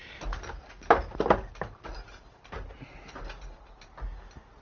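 A few scattered light knocks and handling noises, the loudest about a second in, over a faint low rumble.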